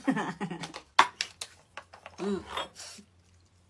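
Short bursts of a person's voice without clear words, with a few sharp clicks or taps about a second in.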